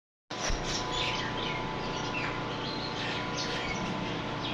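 Small birds chirping repeatedly in short falling calls, over the steady hum of a generator. A brief knock comes about half a second in.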